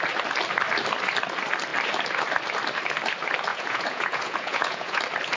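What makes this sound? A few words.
applause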